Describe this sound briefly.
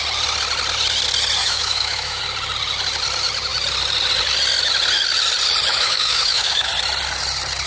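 Small electric RC drift car running, its motor whine and tyre noise rising and falling with the throttle.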